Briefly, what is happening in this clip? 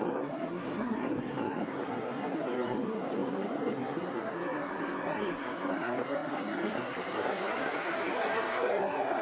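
Jet engine noise from Blue Angels F/A-18 Super Hornets flying a formation display.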